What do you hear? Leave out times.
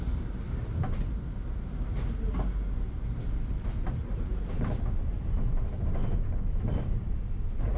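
Cabin noise of a London bus in motion.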